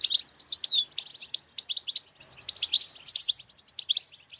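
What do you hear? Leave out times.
European goldfinch singing: long runs of rapid, high twittering, broken by a few short pauses.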